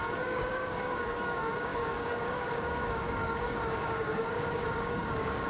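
Electric motors of a Selden in-mast mainsail furling system and its powered outhaul winch running together as the sail unrolls: a steady whine with a few overtones.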